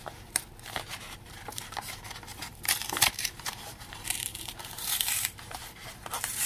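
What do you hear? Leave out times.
A Pokémon card booster pack's foil wrapper is torn open and crinkled, in bursts of crackling with short pauses between.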